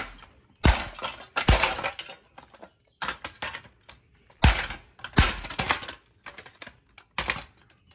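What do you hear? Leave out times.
Claw hammer repeatedly striking the crushed metal motor housing of a ceiling fan on concrete: dozens of sharp, uneven blows with a couple of short pauses.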